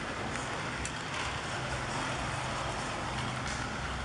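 Small battery-powered toy train running around a plastic track, its electric motor whirring steadily, with a few clicks from the wheels on the track.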